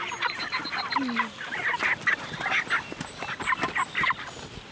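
A flock of white broiler chickens crowding a feed trough, giving many short overlapping peeps and clucks. A brief low rumble of the camera being moved comes near the end.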